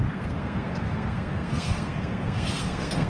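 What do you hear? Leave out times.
Wind buffeting the microphone: an uneven low rumble.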